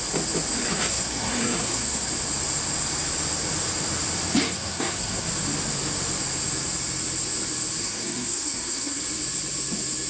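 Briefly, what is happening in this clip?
Steam locomotive hissing steadily with escaping steam.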